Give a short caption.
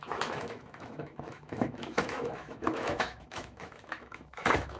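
Hands unpacking a figure from a squashed cardboard box and its plastic wrapping: an irregular run of clicks, rustles and crinkles.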